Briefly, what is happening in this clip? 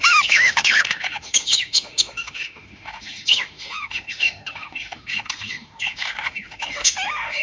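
Budgerigars chattering continuously: a stream of short chirps, warbles and squawks with sharp clicks among them.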